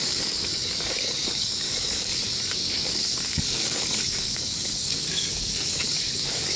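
Steady, high-pitched chorus of insects buzzing, with faint rustling footsteps through tall grass.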